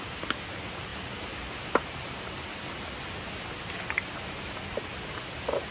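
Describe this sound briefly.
Small hand spice grinder being twisted.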